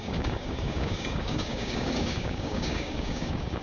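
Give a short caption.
Running sound of a fast LHB passenger train, heard from an open coach door.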